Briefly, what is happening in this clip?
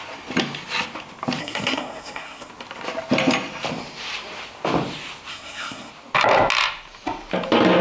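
Irregular knocking and clatter of a wooden plywood box being handled and shifted on a table saw top.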